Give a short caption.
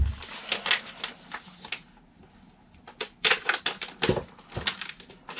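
Thin clear plastic packaging bags crinkling and crackling as they are handled and unwrapped from model-glider wing panels, in irregular rustles with sharp clicks now and then.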